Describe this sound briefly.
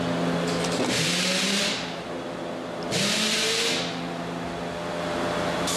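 A steady mechanical hum.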